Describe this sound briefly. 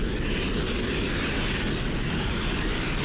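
Distant rumble of a Falcon 9 rocket's nine Merlin first-stage engines heard from the ground, a steady low noise without breaks.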